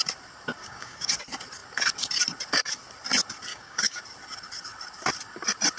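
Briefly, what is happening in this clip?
A hand blade paring shavings off a small softwood block.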